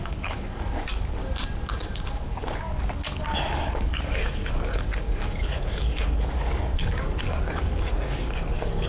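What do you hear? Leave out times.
Close-miked chewing of rice and jengkol (dogfruit) in chili balado sauce, eaten by hand, with many short wet mouth clicks and smacks.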